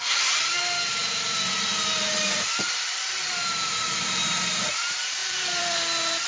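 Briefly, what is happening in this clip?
Makita UC4051A 14.5-amp electric chainsaw cutting through a birch log, rounding over the corners of a bowl blank. Its motor pitch dips and recovers as the chain loads up in the wood.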